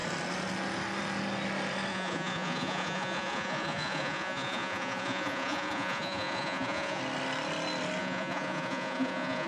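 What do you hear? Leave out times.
Large diesel engine of a loaded International Harvester Pay Hauler 350B dump truck pulling across dirt, with other earthmoving machines running.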